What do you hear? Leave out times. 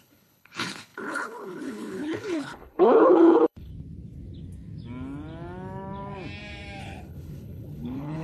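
Scattered knocks and short sounds.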